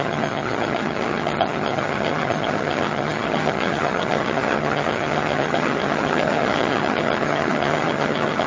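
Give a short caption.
Steady rain falling on wet asphalt, a dense, even hiss.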